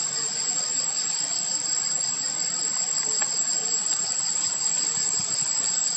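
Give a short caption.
Steady chorus of insects.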